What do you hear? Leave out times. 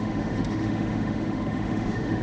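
Boeing 767-300ER turbofan engines at climb power, heard from inside the cabin beside the wing: a steady drone with several steady tones over an even rush of air.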